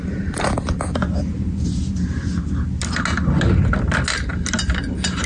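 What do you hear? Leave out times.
Vintage fluorescent lamp starter clicking and rattling in its plastic holder as it is handled.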